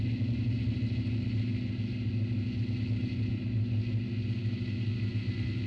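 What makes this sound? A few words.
drone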